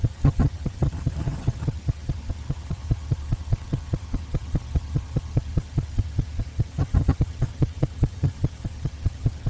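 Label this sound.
tape hum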